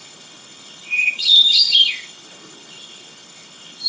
Ledge overlooking Ashokan Reservoir on the Phoenicia-East Branch Trail, Shandaken, NY, USA - Catskill sunrise birdsong and breeze
June 2014